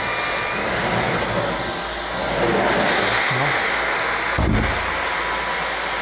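LG A9TS cordless stick vacuum running, a rushing airflow with a high motor whine that rises in pitch about half a second in as the suction setting is raised. A single knock about four and a half seconds in.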